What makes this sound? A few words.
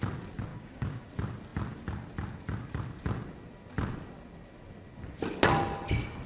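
squash ball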